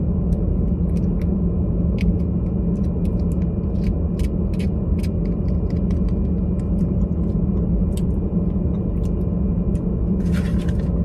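Steady low hum of a car cabin, with scattered small clicks and crinkles from squeezing a plastic sauce packet into a plastic sauce cup, and a short run of quick clicks near the end.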